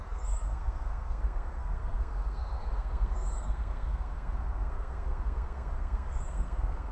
Berlin, Buch, Am Sandhaus - forest edge, former Stasi hospital, birds, Autobahn drone
morning birds /w traffic drone
(remote microphone: AOM5024/ IQAudio/ RasPi Zero/ LTE modem)
Deutschland, 4 March, 06:30